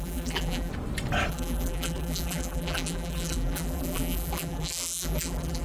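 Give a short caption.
Eating sounds: chewing and biting of marinated beef short ribs.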